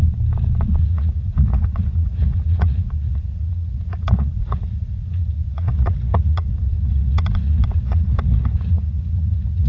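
A vehicle driving slowly over a rough dirt road, heard from inside the cabin: a steady low rumble of engine and tyres, with frequent short knocks and rattles scattered through it.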